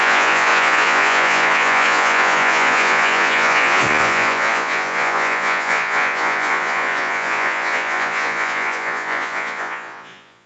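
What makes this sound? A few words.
audience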